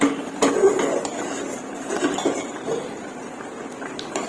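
Steel ladle stirring thick rice pudding in an aluminium pot, with a few sharp metal-on-metal knocks and scrapes against the pot.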